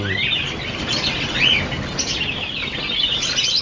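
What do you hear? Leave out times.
A chorus of many caged pet birds chirping and calling at once, with short sharp rising chirps standing out over a steady chatter.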